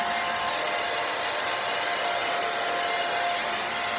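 Hand-held hair dryer running steadily: an even rush of air with a constant motor whine over it.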